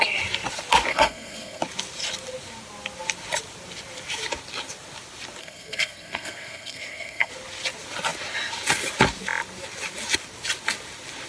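Light rustling and small clicks of a plastic baby doll and its clothes being handled, with two sharp clicks close together about a second in and a softer knock later on.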